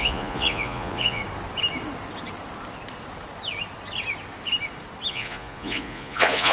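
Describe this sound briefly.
Birds singing over and over.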